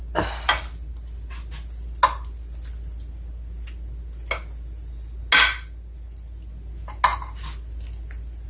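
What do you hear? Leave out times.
A metal spoon clinking and scraping against a ceramic baking dish while a ricotta and mozzarella mix is spread, about seven sharp separate clinks.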